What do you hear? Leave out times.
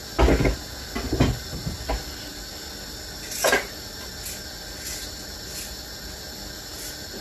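Knocks and clatters of things being handled on a kitchen worktop.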